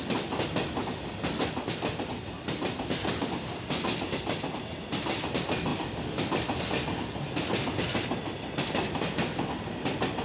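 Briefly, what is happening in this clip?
Freight train passing close by.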